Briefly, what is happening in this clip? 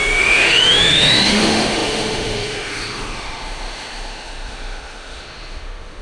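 Electric motor and propeller of a radio-controlled model airplane in flight, whining with the throttle.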